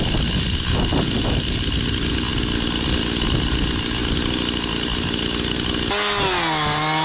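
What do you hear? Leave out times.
Two-stroke petrol chainsaw revving up and dropping back several times.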